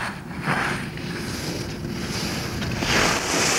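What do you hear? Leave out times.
A few sharp clicks as ski boots snap into bindings.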